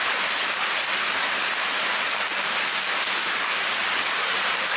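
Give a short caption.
Steady rain falling, an even hiss with scattered louder drop taps.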